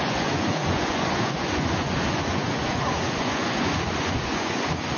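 Ocean surf washing in on a sand-and-cobble beach, a steady wash of breaking waves.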